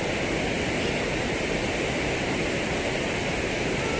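Steady rushing of a large volume of water pouring over a small hydroelectric dam's spillway in flood after heavy rain.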